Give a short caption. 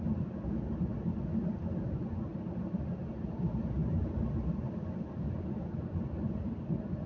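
Inside a moving car's cabin: the steady low rumble of the engine and tyres on the road.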